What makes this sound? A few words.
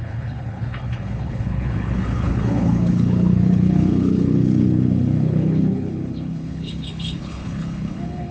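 traffic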